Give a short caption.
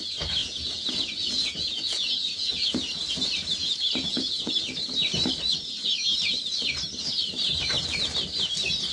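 A flock of young chicks, several weeks old, peeping without a break in a dense chorus of rapid high chirps. Scattered taps and rustles come from them pecking in the hay.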